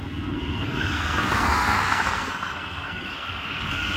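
Outdoor vehicle noise: a steady low rumble with a hiss that swells about two seconds in, dips, then rises again near the end.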